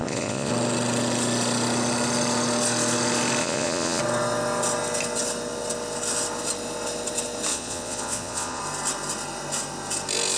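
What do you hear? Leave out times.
Steel City bench grinder running with a steady motor hum while the steel edge of a beading and parting tool is ground on its wheel.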